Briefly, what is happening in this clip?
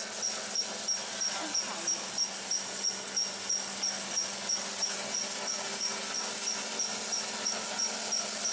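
Toothpick-sharpening machine running steadily: a constant motor hum under a dense grinding hiss.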